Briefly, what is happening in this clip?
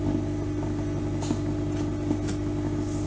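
Dental laboratory vibrator running with a steady mains hum, shaking mixed dental stone so that it flows into the impression and air bubbles come to the surface. A few light clicks are heard over the hum.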